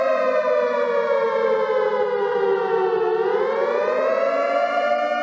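Federal Signal outdoor tornado warning siren sounding two close tones at once, its pitch gliding down over about three seconds, then climbing back and holding steady near the end.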